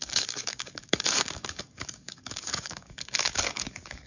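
Foil wrapper of a Donruss Optic football card pack being torn open and crinkled by hand, in several loud bursts of crinkling that stop abruptly near the end.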